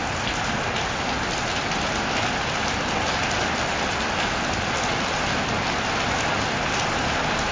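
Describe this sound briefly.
Steady rain falling on an iron roof and wet paving.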